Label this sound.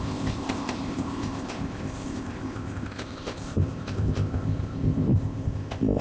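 train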